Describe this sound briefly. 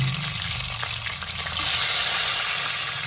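Chicken drumsticks sizzling as they fry in hot oil in a stainless steel pot, with a few clicks of metal tongs turning the pieces.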